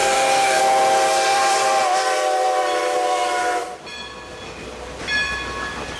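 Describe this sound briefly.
A train approaching with its horn sounding four blasts, long, long, short, long: the grade-crossing warning signal. The rumble and clatter of the cars rolling past follows and fades out.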